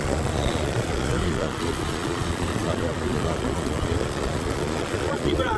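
A fast, shallow river rushing over stones: a loud, steady noise of flowing water.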